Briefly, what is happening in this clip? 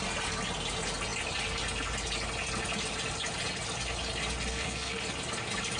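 Water pouring steadily into the flood tray of an ebb-and-flow hydroponic system as it floods.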